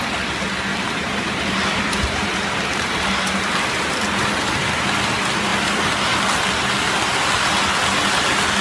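H0 model goods train rolling past on the layout: a steady rushing clatter of many wagon wheels on the rails over a steady low hum, growing slowly louder as the train comes close.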